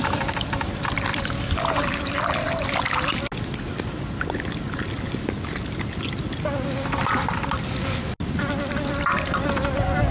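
Raw chicken pieces squelching and water sloshing as they are washed by hand in a steel bowl, with sharp splashes and clinks against the steel, two of them louder near the end. A wavering buzz comes and goes underneath.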